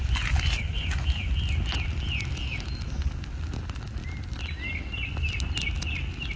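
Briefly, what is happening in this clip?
Welcome mat burning, its fire crackling with scattered small pops over a low steady rumble.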